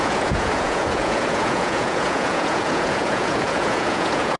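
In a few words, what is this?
river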